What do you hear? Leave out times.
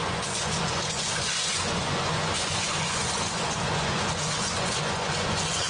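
Chicken fillets frying in hot oil in a pan: a steady sizzle with fine crackling, over a steady low hum.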